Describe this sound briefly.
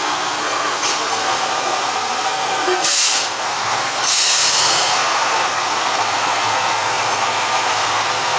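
Diesel railcar running on the rails, heard from an open-air deck.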